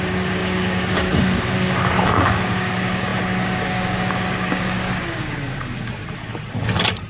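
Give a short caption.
Suzuki Jimny Sierra's 1.3-litre four-cylinder engine running steadily at low revs as the little 4x4 crawls over rocks.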